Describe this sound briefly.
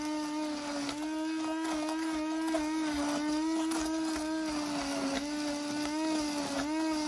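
Immersion stick blender running in a saucepan of cooked strawberries, puréeing them into a coulis; its motor whine wavers slightly in pitch as the blade churns the fruit.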